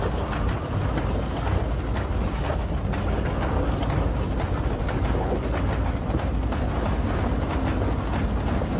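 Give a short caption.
Isuzu D-Max pickup driving slowly over rough off-road ground.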